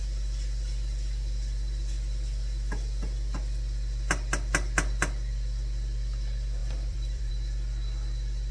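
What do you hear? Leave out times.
Steady low hum of a Ninja countertop grill running.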